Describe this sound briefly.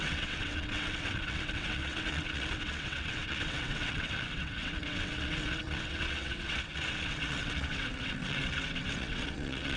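Motorcycle riding at road speed.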